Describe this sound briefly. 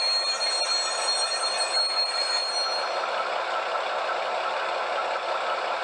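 Diesel engine sound of an ESU V200 model locomotive, played by its sound decoder through the model's small loudspeaker as it runs pulling its train.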